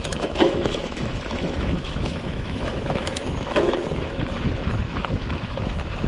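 Bicycle tyres rumbling and crunching over a loose gravel track on a descent, with the bike rattling and wind buffeting the microphone. Sharp knocks from bumps stand out, loudest about half a second in and again around three and a half seconds in.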